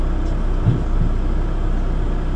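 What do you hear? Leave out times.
Backhoe's diesel engine running steadily while digging, its pitch rising and falling a little.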